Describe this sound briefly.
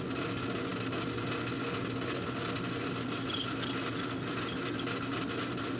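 Drill press running with a steady hum while a drill bit is fed down through a small metal block, drilling a through hole.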